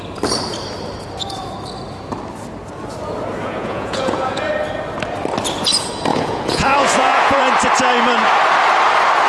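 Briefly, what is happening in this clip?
Tennis rally on an indoor hard court: racket strikes and ball bounces at a steady rally pace.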